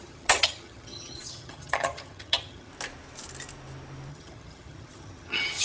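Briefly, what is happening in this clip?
Hand tools on engine parts: a socket ratchet and wrenches giving irregular sharp metallic clicks and clinks as bolts over the fuel rail are worked loose.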